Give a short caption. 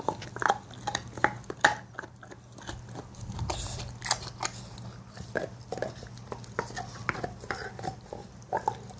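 Pit bull gnawing a lamb bone: a long run of irregular crunches and clicks of teeth on bone.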